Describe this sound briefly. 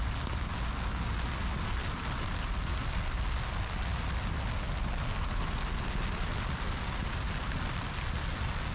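Steady rain falling.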